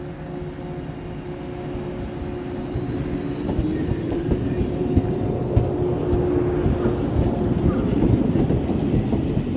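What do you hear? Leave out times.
A JR 107 series electric multiple unit running into the platform, its wheels clattering over the rail joints.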